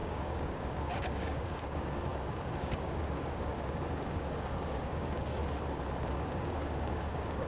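Steady hum and noise of running shop machinery, with a few faint short rasps about one and two and a half seconds in.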